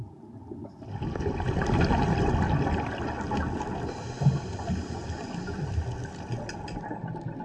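Underwater noise heard through a dive camera's housing, most likely a scuba diver's exhaled bubbles rushing up past the camera. It swells about half a second in and then slowly fades.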